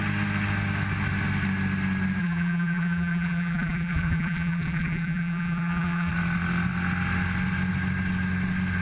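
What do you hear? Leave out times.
Motorcycle engine running hard on a racetrack.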